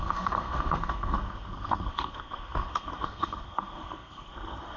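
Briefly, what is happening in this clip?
Mountain bike ridden over a rough dirt trail: tyres rolling on dirt, with frequent clicks and rattles from the bike over bumps and a low rumble of wind and vibration at the helmet-mounted microphone.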